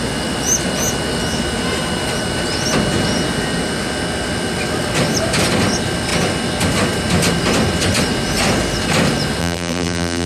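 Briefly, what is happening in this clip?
Pigeon squabs squeaking to beg for food: short, high chirps in quick runs that go on through most of the stretch.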